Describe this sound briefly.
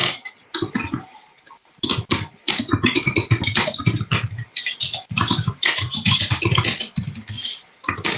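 Typing on a computer keyboard: quick runs of key clicks in bursts.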